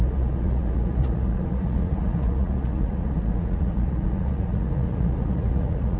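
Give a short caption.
Steady low road rumble of tyres and engine heard from inside a moving car's cabin, at an even level throughout.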